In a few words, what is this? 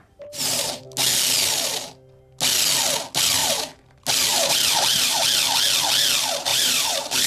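electric drill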